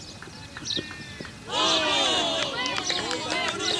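Several young cricket fielders shouting together, loud and overlapping, starting about two seconds in after the ball is bowled. Through the first half, short high chirps repeat about once a second.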